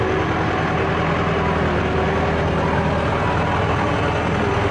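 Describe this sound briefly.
JCB 3CX backhoe loader's diesel engine running as the machine manoeuvres.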